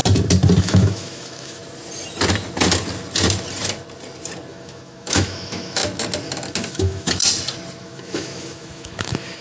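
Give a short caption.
Plastic clicks and knocks of an HP LaserJet printer's cartridge being seated and its front door being opened and shut repeatedly.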